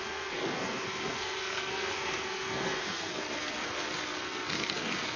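Tecnam P92 Eaglet light aircraft's engine running at low ground power while taxiing, a steady hum whose pitch drops slightly about three seconds in.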